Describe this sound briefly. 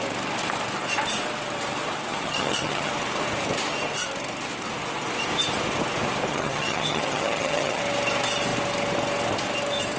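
Engine-driven hydraulic log splitter running steadily.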